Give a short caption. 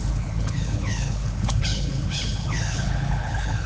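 Baby macaques calling.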